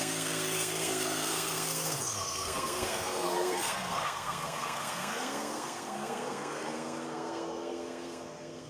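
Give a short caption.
Drift cars' engines revving hard, the pitch repeatedly rising and falling as they slide sideways, over the hiss and squeal of spinning tyres. The sound changes abruptly a few times, at cuts between runs.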